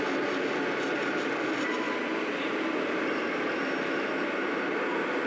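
Radio-controlled scale truck running, giving a steady, unbroken mechanical noise.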